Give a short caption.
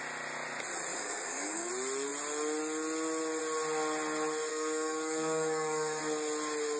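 Gas pressure washer running, driving a Briggs & Stratton rotating surface cleaner that sprays over wet brick.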